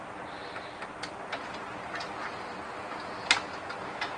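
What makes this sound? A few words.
projector handling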